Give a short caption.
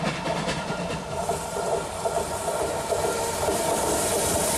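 Ol49 steam locomotive hauling a passenger train, approaching and growing steadily louder.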